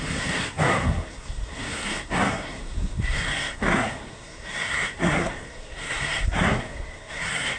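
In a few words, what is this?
breathing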